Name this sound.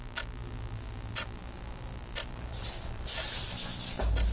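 clock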